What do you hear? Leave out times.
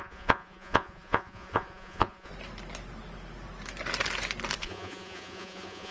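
Knife work on a wooden cutting board.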